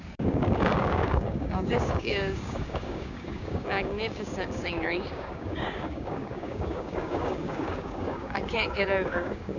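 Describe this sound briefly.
Strong wind buffeting the microphone on an open seashore, with the sea's surf underneath.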